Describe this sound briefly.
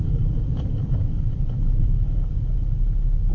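Steady low rumble of a car's engine and road noise, picked up by a dash cam inside the cabin.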